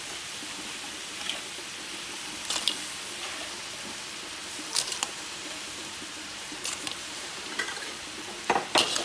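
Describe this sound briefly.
Metal spatula scraping and stirring chili paste as it fries in a wok.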